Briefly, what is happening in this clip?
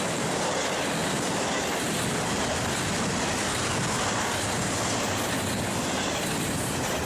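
Double-stack intermodal train's loaded well cars passing close by at speed: a steady, loud rumble and clatter of steel wheels on the rails.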